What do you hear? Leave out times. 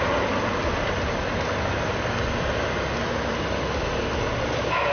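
Large mining power shovel at work.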